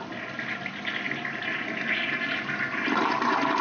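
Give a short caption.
1962 Kohler Wellworth toilet flushing: water rushing and swirling down through the bowl.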